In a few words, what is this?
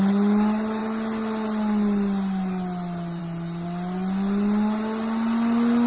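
electric motor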